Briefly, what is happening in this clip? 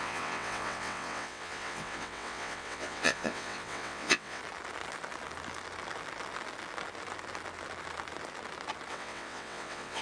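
Steady rain falling, with scattered sharp clicks of a spoon against a ceramic bowl as the yogurt is stirred.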